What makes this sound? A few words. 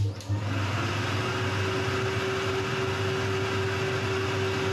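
router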